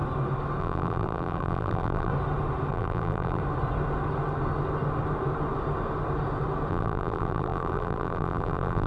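Steady engine and road noise of a moving car, heard from inside the cabin, with a constant low hum.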